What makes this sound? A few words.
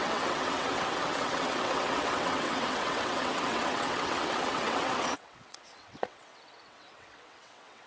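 traffic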